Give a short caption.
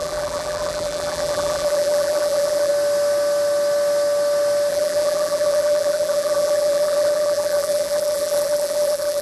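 Electric vacuum-type blower feeding air to a forge fire through a hose, running steadily with a high, even whine over a rush of air.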